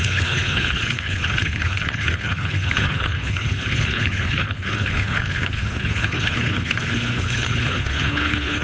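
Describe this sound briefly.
Dirt-track race truck's engine running hard through laps, heard from an onboard camera over heavy wind and dirt noise.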